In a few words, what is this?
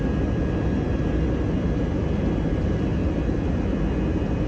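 jet engine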